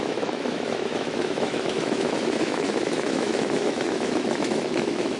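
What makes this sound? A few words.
horse hooves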